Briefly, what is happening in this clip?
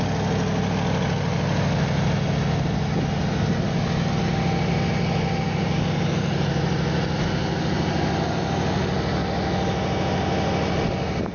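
1977 Lincoln Continental Town Car's carbureted 460 V8 idling steadily on a cold start, heard at the exhaust, held at high idle by the choke.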